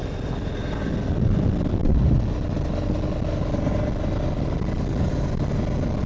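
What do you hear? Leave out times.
Motorcycle engine running on the move, its pitch shifting with the throttle.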